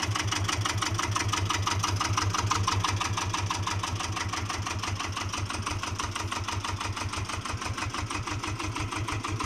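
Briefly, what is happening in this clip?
Allgaier AP17 tractor's single-cylinder air-cooled diesel engine idling steadily with an even, rapid chugging.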